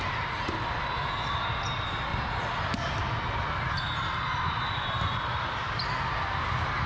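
Echoing din of a big hall full of volleyball play: balls being hit and bouncing, with scattered sharp smacks over a steady murmur of crowd and players.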